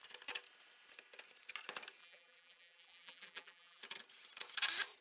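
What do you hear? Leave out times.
Clatter and sharp knocks of tools on the metal breaker panel and wood framing.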